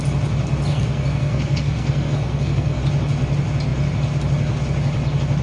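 Steady low background hum, with a few faint soft ticks scattered through it from a crochet hook pulling cotton yarn through stitches.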